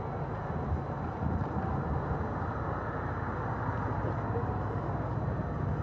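Steady outdoor arena noise: a low, even rumble with the murmur of a large crowd of spectators.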